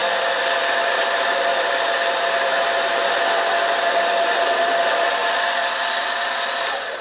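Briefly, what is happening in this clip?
Small benchtop mini lathe running with a steady motor whine while it turns a little more off a strut bushing's shoulder.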